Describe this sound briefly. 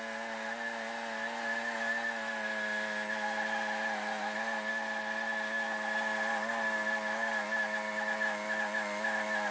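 Wood-Mizer LT10 bandsaw mill's Briggs & Stratton petrol engine running steadily while its band blade cuts through a maple log.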